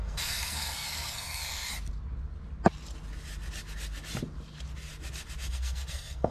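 A rag rubbed hard over the sprockets of a rusty bicycle freewheel by gloved hands, with a loud hiss for about a second and a half near the start. A few sharp metal clicks follow, and faint quick ticking runs through the second half.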